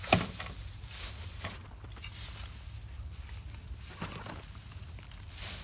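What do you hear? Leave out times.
Pitchfork tearing straw from a round bale and tossing forkfuls into a wheelbarrow: dry rustling and crackling in several short bursts.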